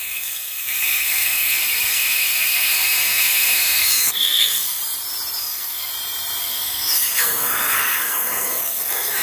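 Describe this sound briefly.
Compressed-air blow gun hissing in long blasts as it blows out the oil galleys and bearing saddles of a washed Willys L134 engine block, clearing dirt that would otherwise ruin the new bearings.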